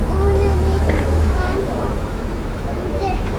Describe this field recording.
rope of a flagstaff rattles in the wind, drone of a motorcycle, bells of the town hall, the city, the country & me: november 9, 2013